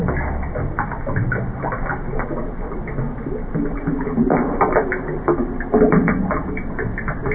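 Knife blade knocking on a husked coconut's shell, a run of irregular sharp taps with the loudest about four and a half seconds in, cracking the shell open.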